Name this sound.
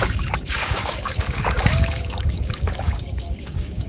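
water splash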